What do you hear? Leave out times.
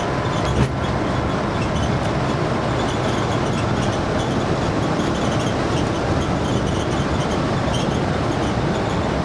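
Cabin noise of a 1965 VW Beetle with a 96-volt DC electric conversion driving on a city street: a steady road and running noise with a faint whine, and no engine exhaust.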